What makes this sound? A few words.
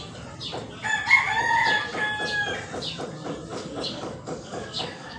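rooster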